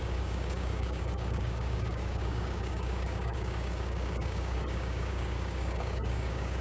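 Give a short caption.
Kubota L4701 tractor's four-cylinder diesel engine idling steadily with a low, even hum.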